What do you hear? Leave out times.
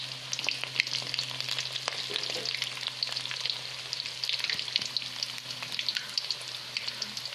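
Moringa-leaf bondas deep-frying in a kadai of hot oil: a steady sizzle full of small crackles and pops. A wire spider skimmer works the fritters, with occasional metal clicks.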